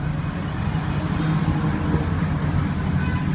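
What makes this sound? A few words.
background rumble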